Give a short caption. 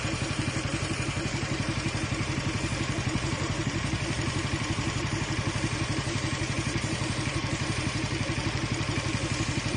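Air compressor's small engine running steadily with a fast, even chug while it feeds a paint spray gun.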